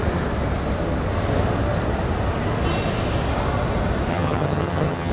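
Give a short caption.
Steady rumble of road traffic.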